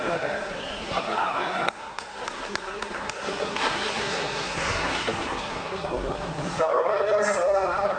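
Indistinct voices echoing in a large sports hall, with a few short sharp knocks or claps about one and a half to two and a half seconds in. A stronger, steadier voice comes in near the end.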